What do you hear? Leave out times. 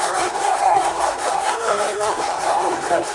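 Graphite pencil hatching on paper.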